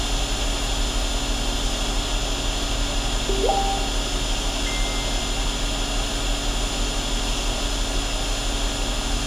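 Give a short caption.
Hot air rework station blowing steadily while solder and underfill are cleaned from under a removed chip, a continuous airy hiss over a low electrical hum.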